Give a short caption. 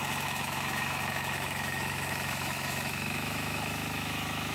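Small engine of a walk-behind reaper running steadily as the machine is walked through the crop cutting barley.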